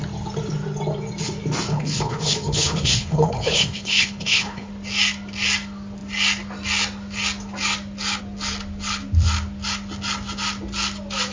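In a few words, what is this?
straight razor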